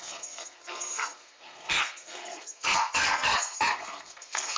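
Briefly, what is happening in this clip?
Dog barking in short, sharp yaps, about a dozen at irregular intervals, some coming in quick pairs.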